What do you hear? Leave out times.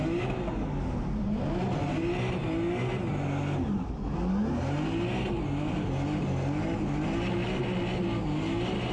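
Turbocharged 650 hp BMW M3 drift car's engine, heard from inside the cabin, revving up and down over and over through gear changes.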